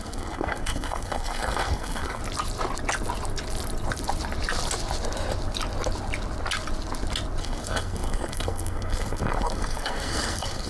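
Close-miked eating sounds of two people eating rice and mutton curry by hand: chewing with many irregular sharp, wet clicks.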